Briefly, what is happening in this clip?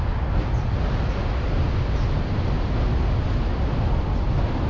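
Steady low rumble of wind buffeting a car-mounted GoPro microphone, mixed with the road noise of a car driving at speed.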